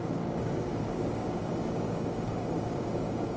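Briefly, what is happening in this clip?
A steady low rumble with a faint hum under it, unchanging throughout.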